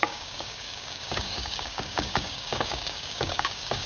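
Chef's knife chopping fresh flat-leaf parsley on a cutting board, an irregular run of sharp taps. Potatoes sizzle faintly in a frying skillet underneath.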